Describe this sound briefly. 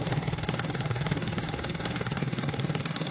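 Motor of a small open passenger boat running steadily under way, with a strong low hum.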